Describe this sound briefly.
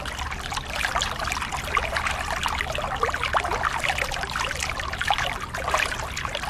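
River water running and splashing steadily, a shallow riffle trickling without a break.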